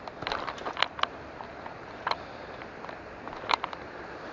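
Footsteps scuffing on granite rock and grit, a run of irregular sharp clicks, over the steady rush of the river and a small waterfall.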